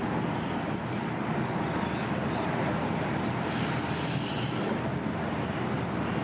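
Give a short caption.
Ferry's engines running steadily at berth with a low hum, under wind buffeting the microphone.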